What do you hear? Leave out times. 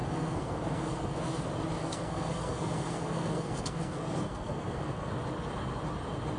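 Historic tram running along street track, heard from the cab: steady rolling noise with scattered clicks from the rails, and a low motor hum that comes and goes.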